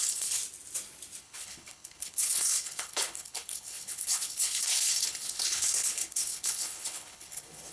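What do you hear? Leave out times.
Hook-and-loop (Velcro) straps being pulled, torn open and pressed shut around a bicycle frame tube: a series of short rasping crackles.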